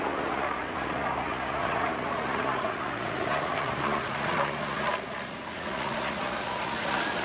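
Diesel route bus driving slowly past, its engine running with a steady low hum.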